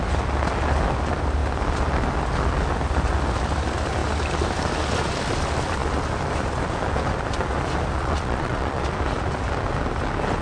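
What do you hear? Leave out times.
Heavy rain falling steadily on rice paddies: an even hiss with scattered sharp drop ticks and a steady low rumble underneath.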